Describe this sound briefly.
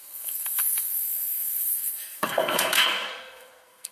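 Power wrench, likely air-driven, undoing the bolts of a gearbox's selector-spring retainer plate.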